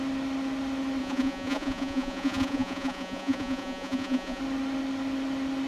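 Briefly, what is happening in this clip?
Steady, even machine hum with a few fainter overtones above it, unchanging throughout, from the running car-audio test-bench equipment.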